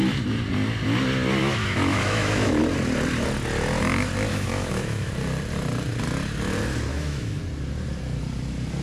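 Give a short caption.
Dirt-bike engines running, with pitch rising and falling unevenly as the riders work the throttle climbing a rutted trail.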